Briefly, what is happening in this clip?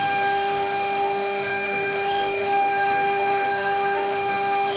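High-speed spindle of a nesting CNC router running with a steady high-pitched whine, its higher overtones swelling and fading as it cuts through a wood panel.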